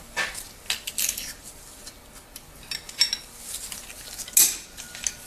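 Light metallic clinks and taps of steel studs and small parts being handled and fitted into a Farmall MD cast-iron cylinder head, with one sharper, louder clack a little over halfway through.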